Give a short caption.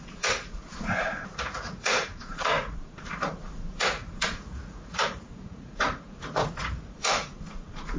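Irregular metal clicks and taps from work inside an old Cutler-Hammer breaker panel as the terminal screws on the neutral and ground bars are tightened.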